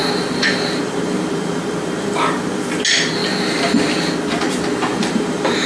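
Handheld plastic citrus squeezer being loaded with a lime half and handled: a few light clicks and knocks, the sharpest about two and a half seconds in, over a steady low hum.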